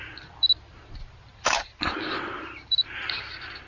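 Handling noise from a camera being gripped and adjusted: a sharp click a little under two seconds in, soft rubbing and rustling after it, and two brief high tones.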